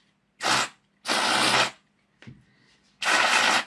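Aerosol contact cleaner spraying through a thin extension straw in short hissing bursts, each about half a second to a second long and roughly one a second, flushing oil off a model locomotive chassis. A brief faint sputter comes about halfway through.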